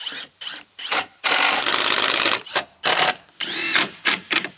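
Cordless drill running in several short bursts and one longer run of about a second with a rapid rattle, drilling pilot holes and driving screws into plywood.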